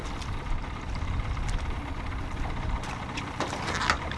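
Water splashing in short bursts as a pool-noodle jug line is hauled up against the side of a boat, over a steady low rumble.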